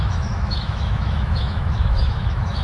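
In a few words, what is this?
dog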